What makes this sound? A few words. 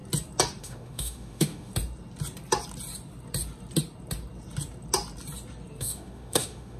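spoon and pot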